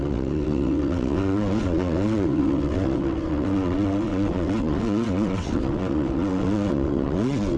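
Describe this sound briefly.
Dirt bike engine working hard on a rough trail climb, its pitch rising and falling quickly and continually as the throttle is blipped on and off.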